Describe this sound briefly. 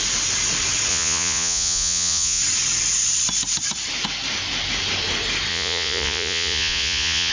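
Steady, loud mechanical noise of a workshop.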